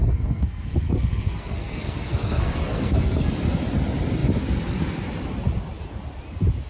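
Wind buffeting the phone's microphone in gusts over waves breaking and washing up a stony beach. The surf's hiss swells through the middle of the clip, and the wind eases briefly near the end.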